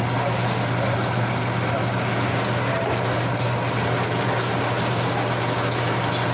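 Egg frying in hot vegetable oil in a pan: a steady sizzle with many small pops and crackles scattered through it.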